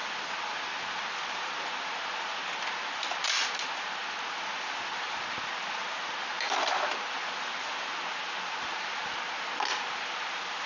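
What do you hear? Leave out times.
Plastic parts of an Epson ink-tank printer clicking and knocking as they are handled and fitted.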